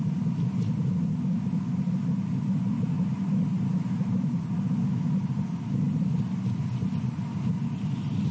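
Steady low rumble that does not change, with a faint thin tone above it.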